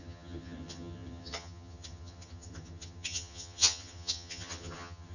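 Irregular sharp clicks and taps of a small plastic aftershave splash bottle and its screw cap being handled, bunching up in the middle with one louder click.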